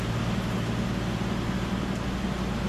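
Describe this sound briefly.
Cabin noise of a New Flyer XDE60 diesel-electric hybrid articulated bus under way.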